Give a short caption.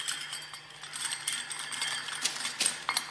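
Small metal parts clinking and tapping in quick irregular clicks as a perforated steel plate and its hex-head screw are fitted by hand onto the hub of a separator's centrifugal clutch, over a faint steady low hum.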